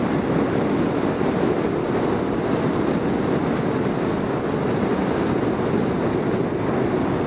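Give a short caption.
Steady wind rush on the microphone of a camera mounted on a moving motorcycle, with the bike's engine and tyre noise underneath.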